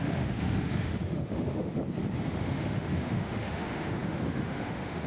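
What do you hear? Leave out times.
Sea waves washing against the rocks at the foot of a seawall, with wind buffeting the microphone in a steady low rumble.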